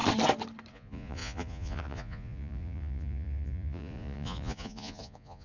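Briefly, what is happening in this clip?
Car tyre rolling over and crushing small plastic objects on pavement. It opens with a loud crunch and crackle of breaking plastic.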